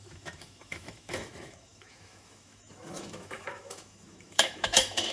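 Prestige Deluxe stainless steel pressure cooker lid being fitted and locked onto the cooker, with scattered metal clicks and knocks. Near the end a cluster of louder, sharp metallic clicks comes as the whistle weight goes onto the vent pipe.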